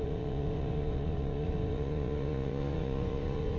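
Puch Maxi moped's 50cc two-stroke single-cylinder engine running steadily under way, its pitch rising slightly about three seconds in.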